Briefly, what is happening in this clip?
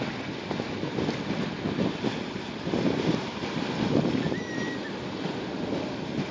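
Waves washing on the shore with wind rumbling on the microphone.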